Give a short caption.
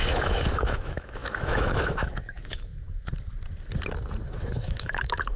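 Water sloshing and gurgling heard through a camera held underwater.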